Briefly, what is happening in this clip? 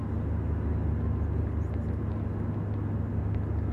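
Airbus A320 cabin noise in flight.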